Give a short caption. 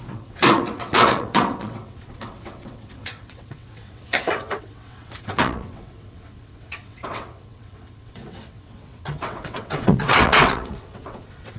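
Sheet-metal cabinet panels of a Maytag top-load washer being handled and fitted.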